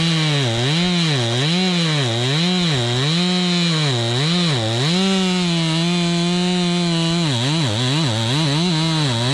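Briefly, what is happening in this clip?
Two-stroke chainsaw running and cutting wood.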